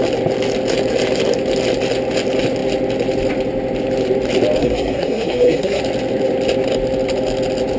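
A plastic bag of raisins crinkling and rustling in the hands as it is opened and tipped out, over a steady low hum.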